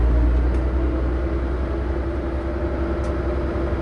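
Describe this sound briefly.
Skid steer loader engine running steadily nearby.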